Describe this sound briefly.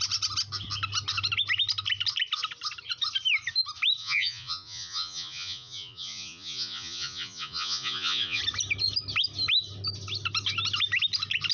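Malaysian pied fantail singing a fast, busy run of chirps and short whistled notes, with a couple of lulls, over a low steady hum.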